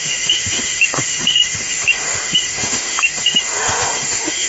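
Crickets chirping steadily through a night soundscape, with scattered soft knocks and a short animal call about three and a half seconds in.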